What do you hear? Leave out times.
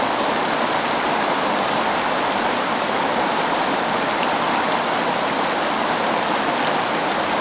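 Shallow mountain stream running over a rocky riffle.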